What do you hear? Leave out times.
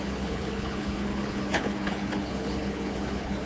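Doosan wheeled excavator's diesel engine running steadily under load, with a few sharp knocks and clatters as the bucket scoops and dumps soil and stones.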